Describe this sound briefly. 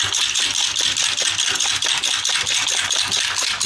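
Hand coil whisk beating a raw egg in a small bowl, the wire clicking rapidly and steadily against the bowl's side.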